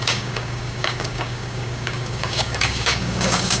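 A paper receipt being unfolded and handled: crisp paper rustles and crackles, sparse at first and denser in the last second and a half.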